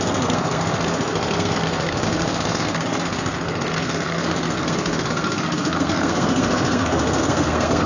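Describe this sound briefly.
Two-stroke gasoline engine of an RC gas boat running steadily out of the water on its stand.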